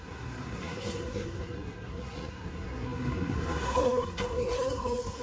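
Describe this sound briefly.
Amtrak San Joaquin bilevel passenger cars rolling slowly past with a steady low rumble as the train brakes to a stop.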